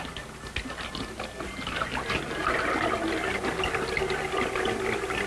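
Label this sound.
water tap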